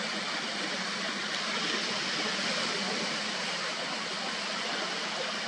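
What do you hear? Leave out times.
Ocean surf washing onto a sandy beach: a steady rushing hiss of small waves breaking along the shore.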